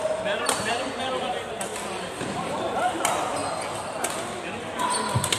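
Badminton rackets striking a shuttlecock in a doubles rally: several sharp hits, about a second apart, in a large indoor sports hall with voices from the other courts in the background.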